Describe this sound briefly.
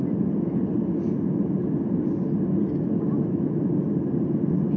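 Airliner jet engines heard from inside the cabin: a steady low hum for the first two-thirds.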